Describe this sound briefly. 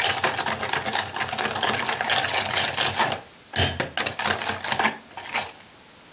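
Wire balloon whisk beating beaten egg into creamed butter and sugar in a glass bowl, the wires clicking and scraping rapidly against the glass.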